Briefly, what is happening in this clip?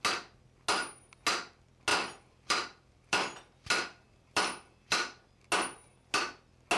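Hand hammer and sledgehammer striking a red-hot steel hammer-head blank on an anvil.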